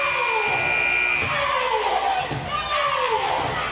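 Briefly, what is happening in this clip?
Cheerleading squads chanting and shouting in unison, call after call each falling in pitch, with sharp claps and stomps on the gym floor over crowd noise.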